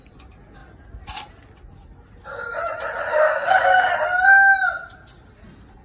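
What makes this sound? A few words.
rooster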